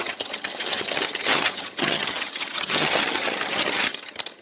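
Cellophane and plastic flower-bouquet wrappings crinkling and rustling as the bouquets are handled, dying away near the end.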